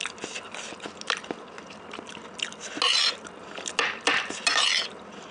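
Close-miked eating sounds: cutlery clicking against a plate several times, with two short noisy bursts of food being scooped or bitten, about two and a half and four and a half seconds in.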